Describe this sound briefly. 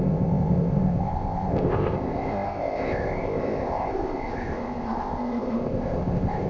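In-car sound of a Mazda Miata race car's four-cylinder engine at racing speed, its pitch climbing through the gears and falling back.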